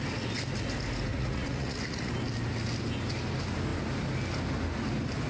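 A steady, loud mechanical rumble, like traffic or a running motor, with light crackles of plastic wrap being peeled off a new bearing.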